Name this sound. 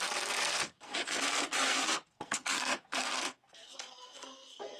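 impact driver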